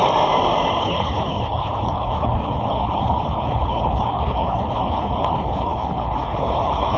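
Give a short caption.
Heavy truck diesel engine running steadily, heard with a constant rushing noise.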